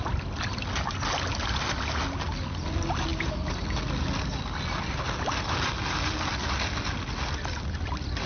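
Water splashing and sloshing as a crowded shoal of fish churns at the pond surface, with many small scattered splashes over a steady wash of water noise.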